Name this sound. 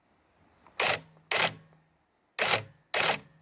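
hedge trimmer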